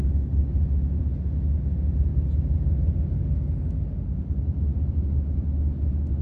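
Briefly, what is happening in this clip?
Cabin noise inside a Volvo 8500 B12BLE city bus cruising at motorway speed: a steady low rumble from the engine and tyres on the road.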